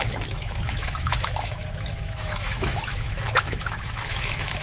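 Water from a pond pump's return splashing and trickling into a koi pond: a steady splashing with many small drips and plops.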